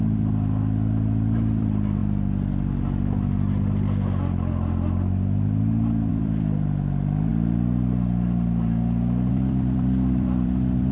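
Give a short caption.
Off-road buggy's engine running at low speed while crawling over rock, the revs rising and falling several times.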